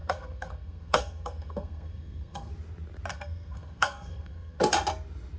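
Metal paint-can opener key prying up the lid of a gallon paint can, making a series of sharp, irregular metal clicks and snaps as it works around the rim, the loudest about half a second in and near the end.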